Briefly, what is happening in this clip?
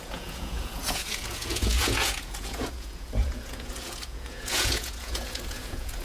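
Footsteps scuffing and crunching on gritty concrete inside a small concrete bunker, going down into its lower casemate.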